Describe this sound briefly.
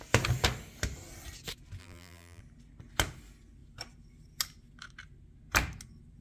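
Irregular clicks and knocks of an AR-15 rifle being handled and set down on a metal workbench.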